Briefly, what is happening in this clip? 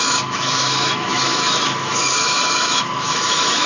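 Wood lathe turning a glued-up laminated blank as a turning chisel cuts it: a steady hiss of wood being cut, with a steady whine underneath.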